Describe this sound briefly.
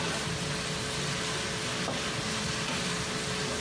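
Steak cubes and mushrooms sizzling in a hot skillet while being stirred.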